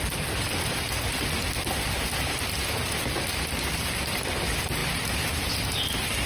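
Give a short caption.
Steady rain falling on forest foliage.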